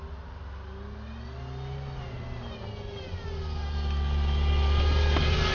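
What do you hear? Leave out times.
Car driving.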